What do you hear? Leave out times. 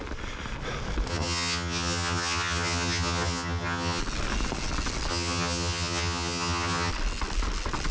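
Privateer 161 enduro mountain bike descending a rocky dirt trail: tyres rolling over dirt and rocks and the bike rattling with sharp knocks over bumps, under a steady heavy rumble of wind on the camera microphone.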